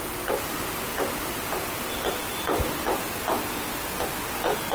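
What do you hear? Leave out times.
Marker pen writing on a whiteboard: faint, irregular short taps and squeaks as the letters are stroked out.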